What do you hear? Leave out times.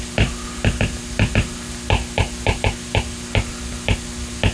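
A stylus tip tapping and clicking on a tablet's glass screen during handwriting.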